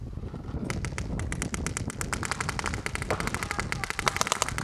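Paintball markers firing rapid strings of shots, about ten a second, starting about half a second in, over a low rumble.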